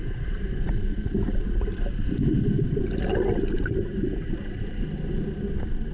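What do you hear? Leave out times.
Muffled underwater water noise picked up by a camera held just below the surface: a steady low rumble and sloshing with scattered small clicks.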